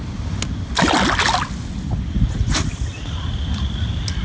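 A released bluegill drops back into the lake with a splash about a second in, followed by light water sloshing.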